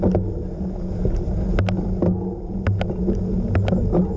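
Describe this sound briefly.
Steady rushing wind on the microphone and rolling noise of a cyclocross bike ridden at speed over rough ground.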